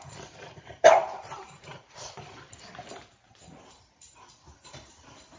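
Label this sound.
dog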